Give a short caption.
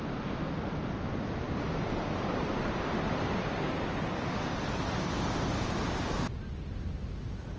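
Surf breaking and washing up on a sandy beach, with wind buffeting the microphone.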